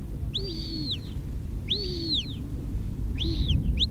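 Shepherd's whistle blown as three arched, rise-and-fall notes about a second apart, then two quick short blasts near the end: whistle commands to working sheepdogs.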